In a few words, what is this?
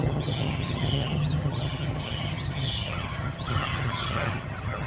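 bird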